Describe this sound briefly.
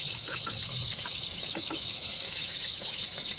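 Chopped onions and red chillies sizzling steadily in hot oil in a frying pan.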